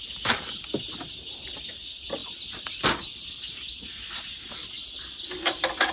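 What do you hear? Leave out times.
Coleman two-burner camp stove being closed and handled on a tailgate.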